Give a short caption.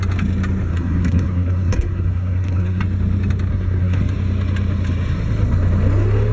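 Case IH 1056 XL tractor's six-cylinder diesel engine running under load while pulling a four-furrow plough through the soil. The engine note shifts in pitch a few times.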